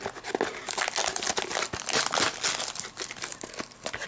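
Plastic trading-card pack wrapper crinkling and tearing as it is handled and pulled open, a run of irregular crackles and rustles.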